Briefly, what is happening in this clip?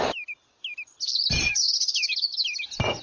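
Birds chirping in quick, repeated calls, with three short knocks or clinks of small clay bricks being set down on a wooden board.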